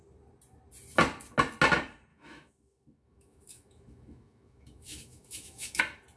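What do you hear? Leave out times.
Cleaver slicing peeled lotus root on a cutting board.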